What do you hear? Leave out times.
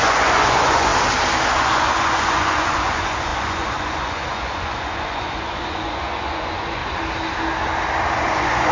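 Airbus A380 turbofan engines running as the airliner rolls out after landing and turns off the runway.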